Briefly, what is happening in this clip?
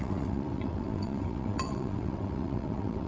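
A metal fork clinking a few times against a ceramic noodle bowl while yellow noodles are slurped.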